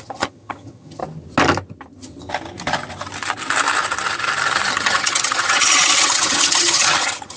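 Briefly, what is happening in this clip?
A string of sharp knocks and clacks of boards and tools handled on a wooden bench.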